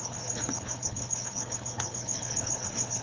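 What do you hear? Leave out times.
Crickets chirping in a continuous, fast-pulsing high trill, over a steady low hum.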